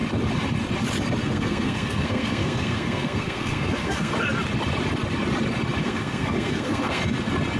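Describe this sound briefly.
Indian Railways express passenger train running at speed, heard from beside its coaches: a steady rumble of wheels on the rails, with a few sharp clicks as the wheels cross rail joints and points.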